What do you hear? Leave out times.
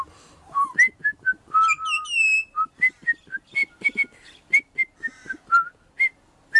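Young pied butcherbird singing.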